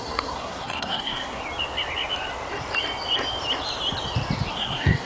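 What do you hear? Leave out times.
Wild songbirds singing in short warbling phrases over a steady outdoor hiss.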